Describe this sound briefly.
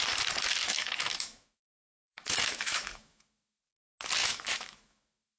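Pages of a small book being riffled and handled in separate takes.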